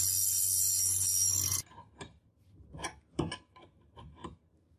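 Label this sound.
bench grinder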